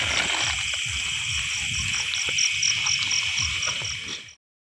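Night chorus of crickets and other insects, a steady high trilling with a chirp pulsing about four times a second, over rustling and footfalls through grass. It cuts off suddenly about four and a half seconds in.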